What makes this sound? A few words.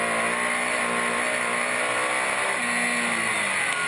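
race car engine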